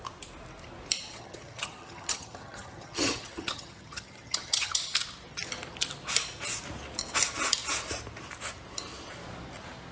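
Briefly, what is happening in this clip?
Close-miked chewing and lip-smacking of a mouthful of rice and braised pork belly, with chopsticks clicking against a ceramic bowl, in many short irregular clicks.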